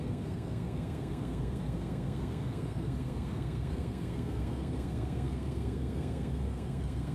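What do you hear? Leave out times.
Steady cabin noise inside an Embraer ERJ-195 airliner on final approach: its two General Electric CF34 turbofan engines and the rushing airflow, heaviest in the low end, with a faint steady high whine above.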